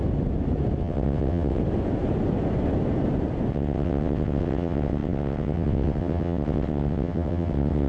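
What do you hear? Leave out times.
John Deere 6150R tractor's six-cylinder diesel running steadily at road speed while towing a trailer, a constant engine hum.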